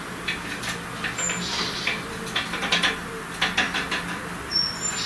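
Eurasian blue tit moving on a wooden perch: a run of light, quick taps and scratches, densest in the middle, with two or three very brief high chirps.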